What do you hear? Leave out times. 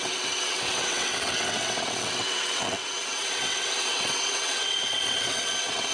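Electric hand mixer running with a steady whine, its beaters whipping chilled heavy cream and powdered sugar in a stainless steel bowl on the way to stiff peaks.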